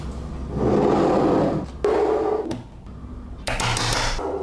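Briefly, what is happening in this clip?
Small magnetic balls clicking and rattling against each other as they are handled and snapped into place: a run of sharp, irregular clicks mixed with rough rattling.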